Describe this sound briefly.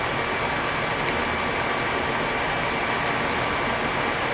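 Steady background hiss with a faint, constant high-pitched whine and no distinct events: room tone and recording noise.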